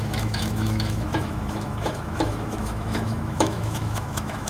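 Light, irregular metallic clicks and clinks as lug nuts are handled and threaded by hand onto the studs of a tractor wheel spacer, over a steady low hum.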